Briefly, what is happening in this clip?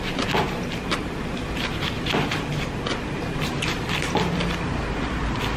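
Kitchen knife slicing a gimbap roll, a string of irregular sharp taps as the blade cuts through and meets the cutting board.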